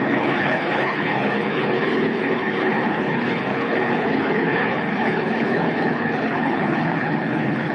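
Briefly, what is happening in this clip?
Engines of a pack of street stock race cars running on a dirt oval, a steady dense drone with no letup, heard from an old camcorder tape played back through a TV speaker.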